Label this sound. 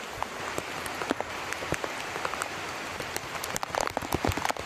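rain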